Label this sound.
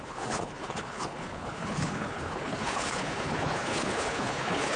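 ocean waves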